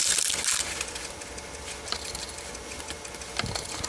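A sheet of paper rustling and crinkling as it is handled and slid into place under a model bridge arch, in the first second or so; then it goes nearly quiet, with a couple of faint light taps.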